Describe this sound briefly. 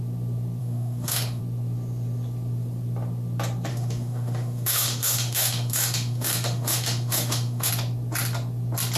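Hand screwdriver turning screws tight into a Onewheel Pint's rail to fasten a protective plate.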